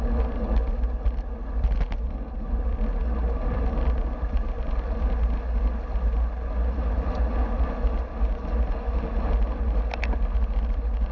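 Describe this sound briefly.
Wind rumbling on the microphone of a camera mounted on a racing bicycle moving at speed, a loud steady low buffeting over an even rush of road noise. A few sharp clicks come through scattered across it.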